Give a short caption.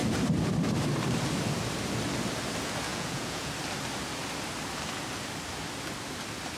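Thunderstorm.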